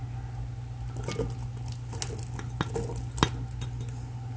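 Diced tomatoes being tipped and scraped off a spatula into a bowl of beans: a faint soft patter with three light taps, the last and loudest about three and a half seconds in.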